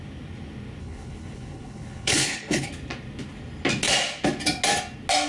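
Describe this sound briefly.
Tiberius T8.1 .68-calibre CO2 paintball pistol firing rubber balls at a hanging tin can.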